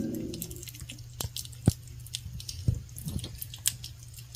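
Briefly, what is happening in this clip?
Kitten eating wet cat food from a bowl: faint, irregular wet clicks and smacks of chewing and licking. A steady low hum lies underneath.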